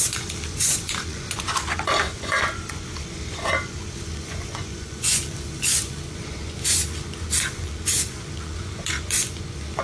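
Light, irregular metal clicks and short scrapes of a hand tool and small brake parts being handled and fitted, over a steady low hum.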